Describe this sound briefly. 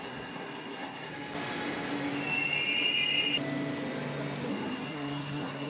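Chennai Metro electric train pulling into the station, its motor whine falling in pitch again and again as it slows, over a steady low hum.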